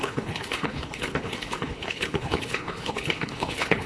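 Hand-pumped push-down spinning whisk working pancake batter in a shallow bowl: rapid, irregular clicking from the plunger mechanism as it is pushed down and springs back, with the batter churning.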